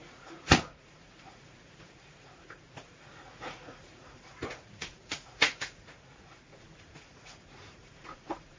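Sharp slaps and taps of hands striking against each other: one loud slap about half a second in, a quick cluster of several in the middle, and two softer taps near the end.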